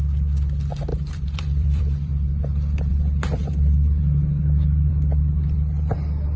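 A steady low rumble with scattered light clicks and rustles as tomato plants are handled close to the microphone.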